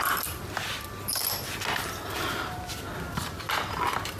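Scattered clicks and knocks of hard plastic from a Black & Decker 12V cordless impact driver being handled and its battery pack fitted to the handle, with sharper clicks about a quarter second in, around one and a half seconds in, and near four seconds in.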